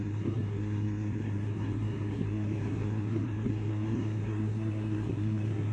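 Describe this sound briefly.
Kawasaki ZX-9R's inline-four engine running at steady low revs through a noisy exhaust, a constant low drone while the motorcycle rolls slowly along.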